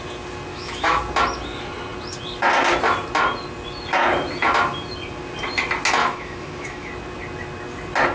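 A dozen or so short, sharp metal clacks and clunks in irregular pairs, from a Grizzly G0704 milling machine's table handwheel being cranked and the table being set to move the plate into drilling position; the spindle is not running.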